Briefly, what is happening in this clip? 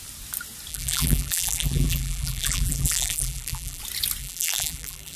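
Small mola fish squirming in a plastic bucket.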